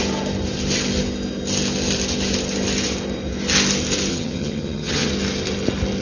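Folded egg paratha set down on a hot iron tawa with a light tap, then hissing on the griddle in three spells of a second or more each, over a steady low hum.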